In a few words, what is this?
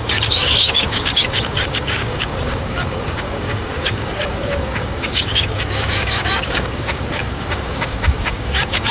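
birds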